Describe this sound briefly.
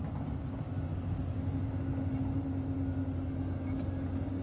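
Hyundai crawler excavator's diesel engine running steadily while the machine digs into a dirt hillside. Occasional sharp knocks and clatters from the bucket working soil and rock.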